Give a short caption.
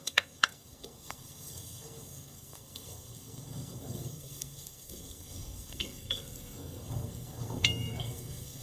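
Wooden spoon knocking and scraping against a metal pot while sliced onions fry in it with a light sizzle, along with the clink of metal pans moved on the grill grate.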